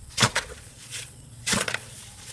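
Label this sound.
hand tool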